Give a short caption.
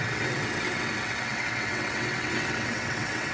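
Wood lathe running steadily with a chair-leg blank spinning: a steady hum with a faint high whine, as a turning chisel makes light cuts on the wood.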